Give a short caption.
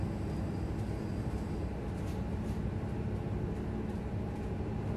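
Scania K230UB city bus heard from inside the cabin while cruising.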